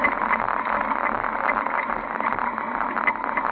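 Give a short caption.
Bicycle rolling over rough asphalt, heard through a handlebar-mounted camera as dense rattling road noise with some wind.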